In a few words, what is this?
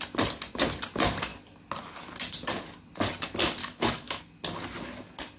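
whisk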